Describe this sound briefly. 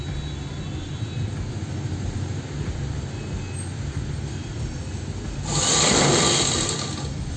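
Sewing machine stitching through heavy padded jacket fabric: a steady low hum.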